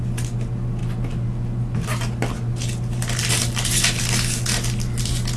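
A trading-card pack being torn open, its wrapper crinkling from about three seconds in, after a few faint clicks.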